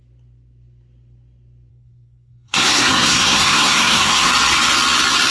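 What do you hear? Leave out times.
A DeWalt DCF840 and a Milwaukee M18 Fuel Gen 3 (2853) impact driver hammering together as they drive long screws into stacked lumber.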